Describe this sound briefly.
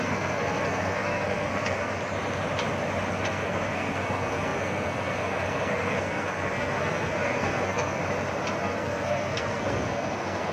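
KS-9300 combine harvester running, a steady loud machine noise with a low hum and a few faint ticks scattered through it.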